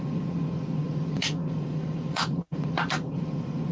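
Four small sharp clicks, the last two close together about three seconds in, over a steady low electrical hum and hiss.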